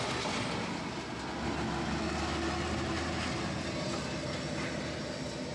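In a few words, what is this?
truck engine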